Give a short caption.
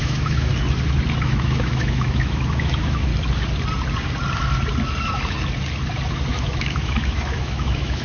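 Shallow ditch water trickling steadily, with scattered light taps and rustles from hands working at the edge.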